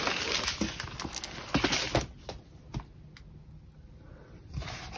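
Plastic film over a diamond painting canvas rustling and crinkling, with light clicks, as the canvas is handled. It is loudest for the first two seconds, quieter with a few clicks in the middle, and rustles again near the end.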